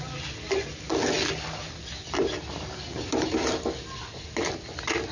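Steel spoon stirring and scraping thick tamarind chutney in a steel pan, in irregular strokes about once a second, over a steady low hum.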